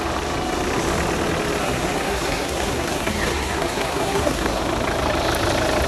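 Off-road 4x4 engines running at low speed: a Suzuki Jimny moving off past the camera and a Mitsubishi Pajero crawling up a rough trail toward it. The steady engine rumble grows a little louder near the end as the Pajero comes close.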